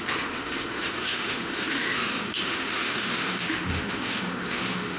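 Plastic sleeve and paper wrapping being handled and pulled open by hand, crinkling and rustling in short, irregular spells.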